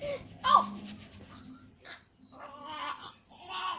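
Several soft, high-pitched vocal sounds, short and bending in pitch: one about a second in and a run of them near the end.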